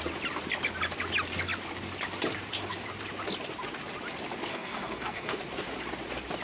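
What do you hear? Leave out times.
A flock of young layer-breeder chickens eating at round hanging feeders: many small clicks of beaks pecking feed in the feeder pans, with scattered calls from the birds.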